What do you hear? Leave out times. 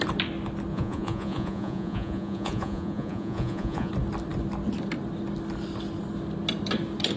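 Computer keyboard typing: scattered light key clicks.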